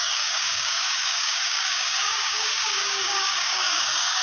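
Potato sticks frying in hot oil in a pan: a loud, steady sizzle that starts suddenly.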